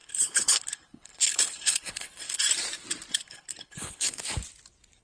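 Aluminium tent stakes being handled, clicking and clinking against each other amid rustling, for about five seconds.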